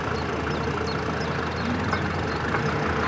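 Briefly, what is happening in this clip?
Four-wheel-drive vehicle's engine running steadily at low revs as it crawls over a steep, rutted off-road embankment.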